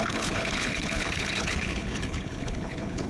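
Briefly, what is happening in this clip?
LEGO train running on plastic track, heard close up from on board: its wheels rattle and click along the rails over the hum of its motor.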